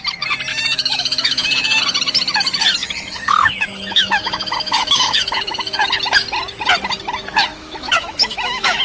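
Edited lure recording of Eurasian coot calls layered with calls of other rails, many birds calling at once. For about the first three seconds it is a dense, fast trilling chatter; after that come separate sharp short notes and squawks.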